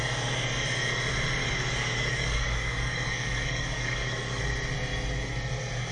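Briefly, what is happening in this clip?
Underwater sound from a submerged camera: a steady low hum and rumble with hiss over it.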